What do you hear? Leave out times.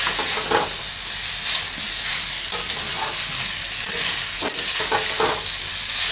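Cauliflower, onion and spices frying in a metal kadhai, a steady sizzle, with a spatula scraping and knocking against the pan now and then.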